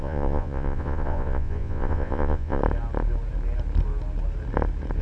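The jet boat's triple Cummins marine diesel engines run with a steady low drone, with people's voices faintly over it.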